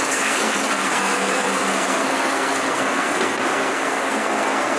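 Puree sizzling and frying in hot ghee in a pan, a steady hiss, with a single knock about three and a half seconds in.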